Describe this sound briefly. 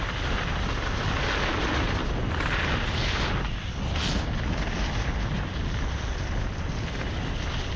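Wind rushing over an action camera's microphone and mountain bike tyres rolling over dirt during a fast downhill descent, a loud rumble with irregular surges and dips over the bumps.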